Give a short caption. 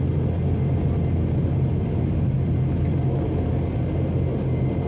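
Cabin noise of a Boeing 717 climbing after takeoff: its Rolls-Royce BR715 turbofans and the airflow make a loud, even rumble with a faint steady whine above it.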